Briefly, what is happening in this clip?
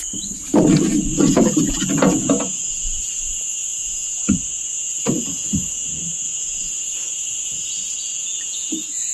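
A steady, high-pitched drone of insects.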